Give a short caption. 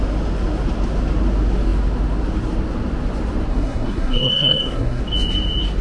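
Inside a subway car.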